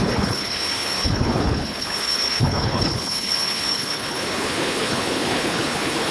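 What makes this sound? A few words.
drag racing car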